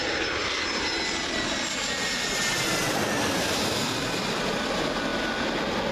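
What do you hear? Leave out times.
Airbus A320-214's CFM56 turbofan jet engines on landing approach passing low overhead.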